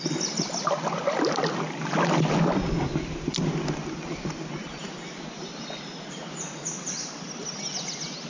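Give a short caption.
Spinning rod and reel being cast and retrieved.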